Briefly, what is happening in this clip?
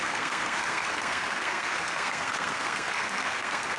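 Concert audience applauding.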